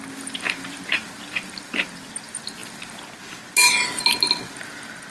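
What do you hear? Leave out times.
Metal spoon in a bowl of chicken soup.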